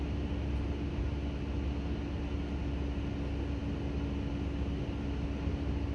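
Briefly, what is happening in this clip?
Volvo B7TL double-decker bus driving, heard inside the upper deck: a steady low rumble with a constant whine over it, the vacuum-cleaner-like 'hoover' sound.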